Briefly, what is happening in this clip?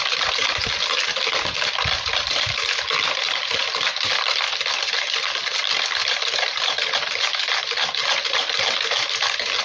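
Cake batter of eggs, sugar and oil being beaten fast by hand in a plastic bowl, beaten until fluffy: rapid, steady clicking of the utensil against the bowl with liquid splashing.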